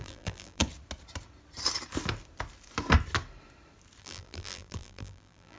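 Hands kneading and pressing soft dough against a stainless steel bowl: irregular soft slaps and taps, busier for the first three seconds or so, then fainter.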